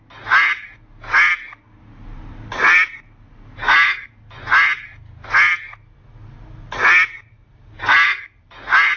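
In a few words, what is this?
duck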